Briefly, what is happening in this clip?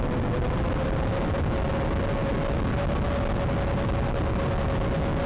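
Loud, steady static hiss from an analog FPV video link's audio channel, with a steady mid-pitched tone running through it.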